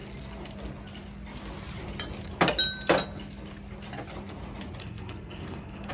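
Two sharp clinks of tableware about half a second apart near the middle, the first leaving a brief ring, over a steady low hum and hiss.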